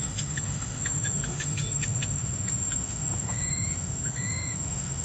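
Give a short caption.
Outdoor ambience: a steady high insect drone with scattered short chirps, over a low steady hum.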